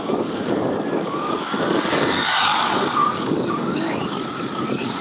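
Radio-controlled buggy driving fast past on a paved path, its motor whine rising and then falling in pitch as it goes by, loudest about halfway through.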